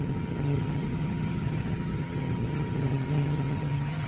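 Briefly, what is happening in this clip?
Radiator cooling fans in the lower fairing of a liquid-cooled Harley-Davidson touring bike running with a steady whine, over the V-twin engine idling. The fans running are the sign that the bike's cooling system is working.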